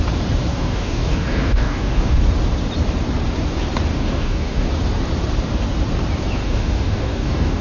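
Outdoor ambience: a steady low rumble, with a few faint bird chirps about one and a half seconds in.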